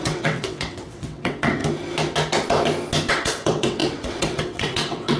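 Hands repeatedly patting and slapping aftershave splash onto freshly shaved cheeks: quick runs of sharp skin slaps, several a second, broken by short pauses.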